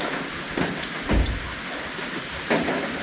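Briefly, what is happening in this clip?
Rain falling steadily.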